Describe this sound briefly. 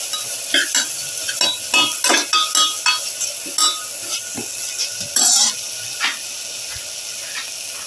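Metal slotted spoon scraping and knocking against a pan as it stirs sliced onions and crushed ginger-garlic, over a steady sizzle of the frying.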